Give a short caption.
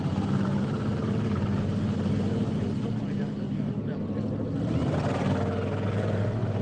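Several demolition derby cars' engines running and revving in the arena, with voices mixed in.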